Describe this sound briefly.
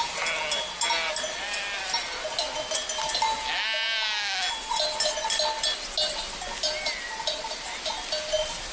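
Sheep and lambs bleating in a flock.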